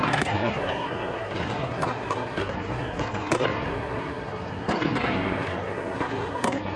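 Tennis balls being struck by rackets and bouncing on the court, sharp pops at irregular intervals from several rallies at once, each echoing in a large indoor tennis hall.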